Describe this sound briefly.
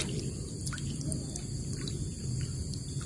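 Small splashes and drips of river water as a wader handles a gill net and dips a mesh fish bag, scattered through a steady low rumble.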